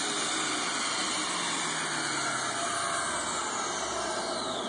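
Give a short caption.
Dodge Challenger SRT8's Hemi V8 making a full-throttle dyno pull on the rollers.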